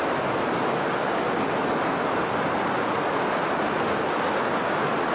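Model freight train rolling past on the layout track: a steady rattle of wheels on rails, with a few faint ticks.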